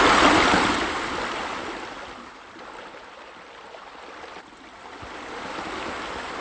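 Running water of a small garden waterfall and stream, a steady splashing rush. It is loudest at the start, fades by about two and a half seconds in, swells again near the end and then trails off.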